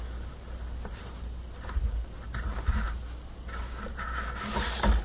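Stiff ribbon rustling in hand as it is folded and pinched into bow loops, in a few short soft scrapes and crinkles.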